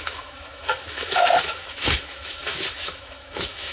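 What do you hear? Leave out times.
Footsteps crunching and rustling through dry leaf litter and twigs, with scattered sharp snaps.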